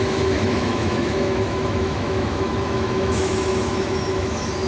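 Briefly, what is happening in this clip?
First-generation KTX (KTX-I) high-speed trainset rolling slowly into a station platform: a continuous rumble of wheels on rail with a steady whine.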